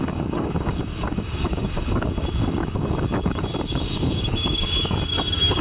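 Riding on a motorcycle at speed: a steady rush of wind on the microphone over the engine and road noise. A thin high whistle comes in and grows louder in the second half.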